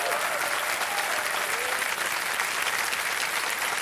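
Studio audience clapping steadily, with a few voices calling out in the first couple of seconds.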